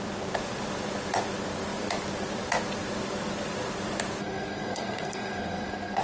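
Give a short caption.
Baldwin pin-tumbler lock cylinder being picked with a tension wrench and pick: about ten sharp, irregularly spaced clicks as the pick works the pins.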